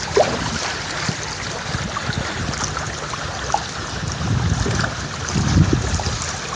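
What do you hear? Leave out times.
Small waves lapping and splashing against the hull of a small boat moving through choppy water, with scattered light splashes.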